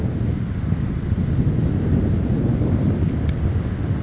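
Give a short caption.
Low, steady rumble of the Boeing 747 Shuttle Carrier Aircraft's four jet engines heard from afar on its landing approach, mixed with wind on the microphone.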